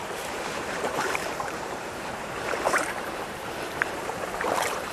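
A person wading slowly through shin-deep creek water: a few soft sloshes and splashes as the legs move, over a steady hiss of outdoor background noise.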